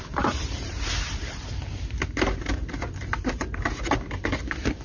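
Irregular light clicks and taps of a plastic-cased diecast car package being handled and hung back on a metal store peg hook, over a low steady hum.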